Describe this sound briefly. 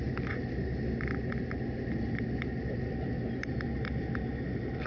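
Sport-fishing boat's engine running steadily under way, a continuous low drone, with scattered light clicks and rattles over it.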